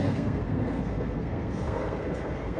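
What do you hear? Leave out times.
Diesel-hauled express train running, with loud steady rumble and rail clatter.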